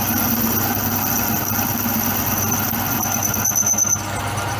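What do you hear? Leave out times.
Drill press running, its bit cutting into a steel block with a steady hum and a high, pulsing squeal.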